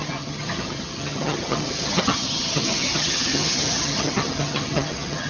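Steam tank locomotive and its coaches passing close by on the adjacent track. Steam hisses, strongest from about two to five seconds in, and the wheels click and clank over the rail joints throughout.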